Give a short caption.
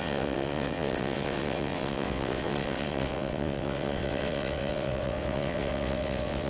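Steel wheels of loaded freight cars, open and covered hoppers, rolling steadily past close by, rumbling and clacking over the rail joints.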